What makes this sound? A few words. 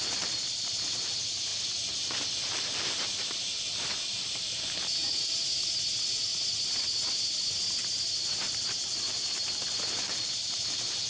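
insects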